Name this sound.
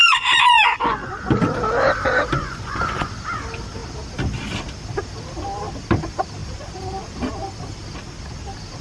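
chicken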